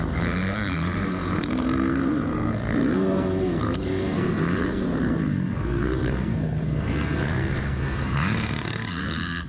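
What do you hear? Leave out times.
Husqvarna FC 350's single-cylinder four-stroke engine heard from the rider's helmet, revving up and falling off again and again through the turns while racing.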